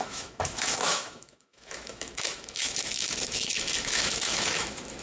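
Thin clear protective plastic film being peeled off a router's casing and crinkled in the hand: irregular crackling, with a sharp click about half a second in.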